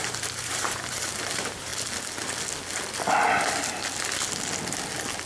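Plastic bag of hydrostone and water crinkling faintly as gloved hands tie a knot in its neck, a little louder about three seconds in.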